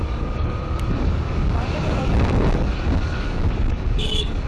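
Wind rushing over the microphone on a moving Honda Activa scooter, a loud steady rumble of wind and road noise. A short high tone sounds about four seconds in.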